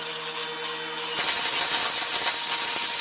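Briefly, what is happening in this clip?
Harbor Freight 125-amp wire-feed welder laying short welds.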